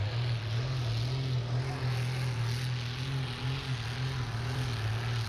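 Competition pulling tractor's engine running loud at high revs, its pitch holding steady with slight wavers.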